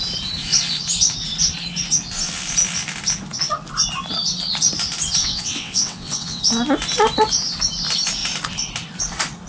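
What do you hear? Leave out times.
Backyard chickens foraging around the microphone: many quick taps of beaks pecking, over continuous high bird chirping.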